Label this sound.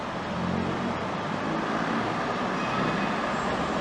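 diesel multiple unit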